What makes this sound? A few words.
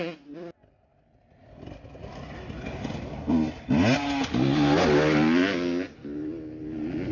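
dirt bike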